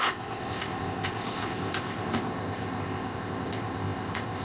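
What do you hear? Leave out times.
Metal spatulas scraping and tapping on a frozen steel cold plate as a layer of rolled-ice-cream base is smoothed and squared off, with several sharp metal clicks.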